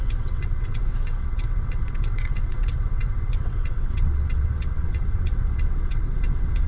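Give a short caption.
Inside the cab of a 2007 Honda Ridgeline: low engine and road rumble as the truck pulls onto the shoulder.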